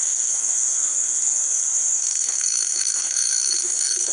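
Spinning reel's drag clicking rapidly as a hooked big fish pulls line off, from about one and a half seconds in until near the end. Beneath it, a steady high-pitched drone of insects.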